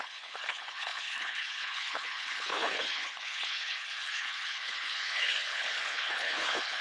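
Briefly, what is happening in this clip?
Freight train rolling along the rails at a distance: a steady rushing noise of wheels on track with a faint high whine.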